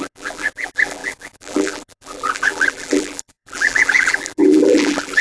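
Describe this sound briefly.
Young domestic goslings peeping softly as they graze, a string of short high calls. A few soft low-pitched noises come between them.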